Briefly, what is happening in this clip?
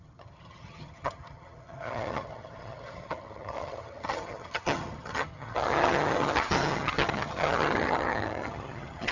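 Skateboard wheels rolling over rough asphalt, swelling and fading as the board passes, with several sharp clacks of the board hitting the ground.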